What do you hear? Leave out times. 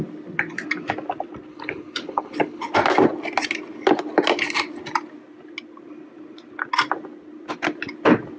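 Plastic toy bulldozer and dump truck clicking and knocking as they are handled, with crumbly Play-Doh clumps scraping and dropping into the plastic trailer. Short irregular clicks.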